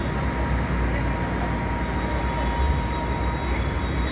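River ferry's engine running with a steady low rumble, a thin steady whine above it.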